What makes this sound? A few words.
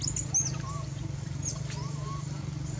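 animal calls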